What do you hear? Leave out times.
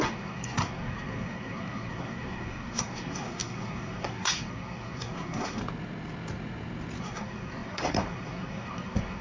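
Irregular sharp clicks and snips from a hand tool and small wiring parts being worked at a stage light's lamp socket, about a dozen spread across the stretch, over a steady low hum.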